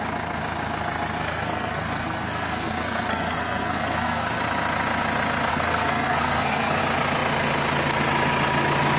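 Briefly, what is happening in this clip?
The 4.9-litre four-cylinder diesel of a 2008 Massey-Ferguson 5480 tractor running steadily while the tractor drives.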